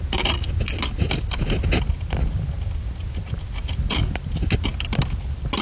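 Irregular clicks and light knocks from a screwdriver and hands working on the plastic dashboard trim of a VW T5 van, with a sharper knock about four seconds in and the loudest one near the end.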